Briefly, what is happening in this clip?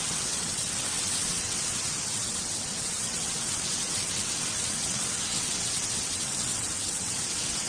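Steady hiss of compressed air through a gravity-feed spray gun, spraying 2K clear coat in a paint booth.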